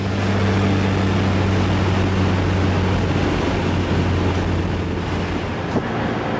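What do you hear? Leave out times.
A Toyota MR2 with a swapped-in V6 engine cruising at steady speed, its engine droning evenly.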